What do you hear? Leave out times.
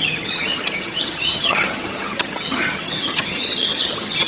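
Birds singing and chirping steadily in woodland, overlaid with irregular sharp clicks and scrapes of a Swiss Army knife blade shaving a wooden stick.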